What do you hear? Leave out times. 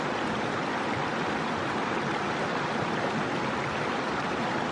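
Steady rush of a stream flowing over rocks.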